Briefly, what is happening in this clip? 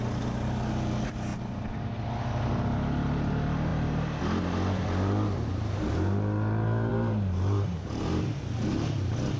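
Honda ATV's single-cylinder engine running under load through mud and water, its pitch rising and falling again and again as the throttle is opened and let off.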